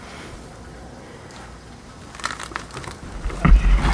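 A heavy plastic wheeled trash can full of soil being manoeuvred. It is quiet at first, then there is rustling and scraping from about halfway, and a few low thuds near the end as the can is shifted.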